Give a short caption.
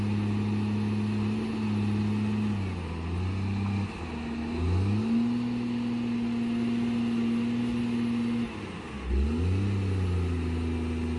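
Heavy engine sound for a toy motor grader.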